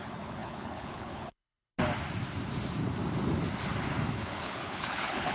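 Steady outdoor noise, broken by a short dropout about one and a half seconds in, then wind buffeting the microphone over small waves washing onto the beach.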